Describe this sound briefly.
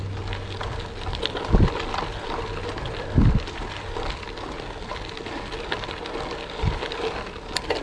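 Gravel bike rolling over a gravel road: steady crunch and rattle of the tyres on loose stones, with wind on the microphone and a few sharp thumps from bumps.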